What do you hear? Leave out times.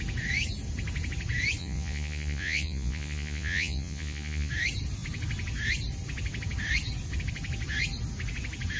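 Insects calling.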